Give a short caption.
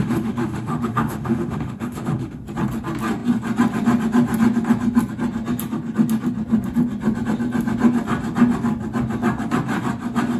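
Hands burnishing a rub-on decor transfer through its plastic carrier sheet onto a tin sap bucket: steady rubbing and scraping of plastic against the metal.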